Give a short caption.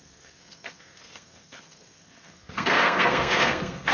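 Scattered knocks, clicks and scrapes of hand work on a wooden shed frame.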